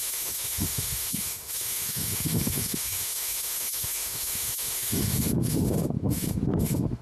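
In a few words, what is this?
spray can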